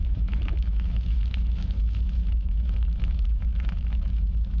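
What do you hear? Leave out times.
Wind buffeting the microphone of a camera carried on a moving bicycle: a loud, steady low rumble, with scattered small clicks and rattles over it.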